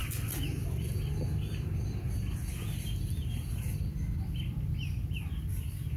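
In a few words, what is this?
bird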